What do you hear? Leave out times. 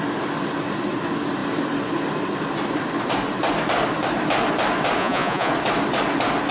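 Hammer blows on a red-hot knife blade being forged on the anvil: a few strikes.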